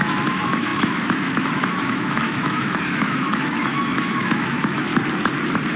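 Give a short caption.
Audience applause in a large hall: many hands clapping steadily throughout.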